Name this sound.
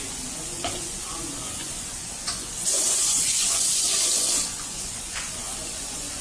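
water tap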